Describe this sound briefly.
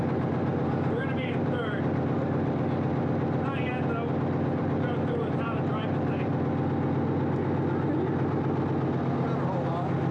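A tank's freshly started engine running loudly at a steady, unchanging pitch, with voices raised over it now and then.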